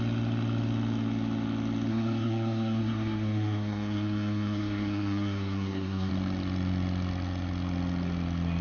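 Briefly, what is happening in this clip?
Farmall tractor engine running hard while pulling a weight-transfer sled.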